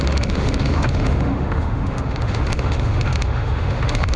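Mountain bike ridden fast over a dirt trail: a steady low rumble of tyre and wind noise on the action-camera microphone, with frequent clicks and rattles as the bike runs over rough ground.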